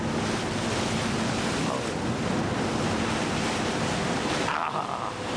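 Steady rush of seawater along a moving ship's hull, with wind buffeting the microphone.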